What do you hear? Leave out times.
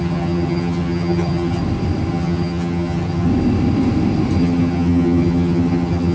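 Steady low rumble and hum of running machinery, likely ventilation plant.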